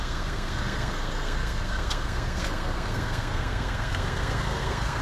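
Busy city street ambience: a steady low rumble of slow car traffic with faint voices of passers-by and a few faint clicks.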